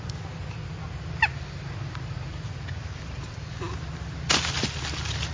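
Long-tailed macaques squealing during a wrestling scuffle with a young monkey: a short squeal about one and a half seconds in, then a loud, harsh screech about four and a half seconds in.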